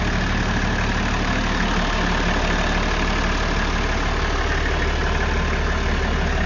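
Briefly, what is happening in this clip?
Toyota 1HZ 4.2-litre inline-six diesel idling steadily, heard through the open engine cover inside the minibus cabin.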